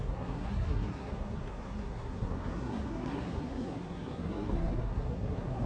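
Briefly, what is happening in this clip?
Eight-cylinder stock cars racing around the short track: several engines running together in a dense, steady rumble.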